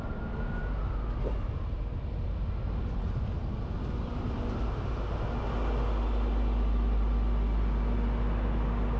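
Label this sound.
siren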